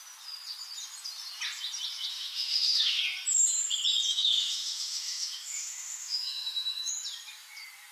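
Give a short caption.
Birds singing.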